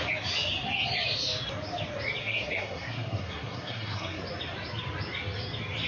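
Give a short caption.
A small bird chirping in a quick repeated series over a steady low hum.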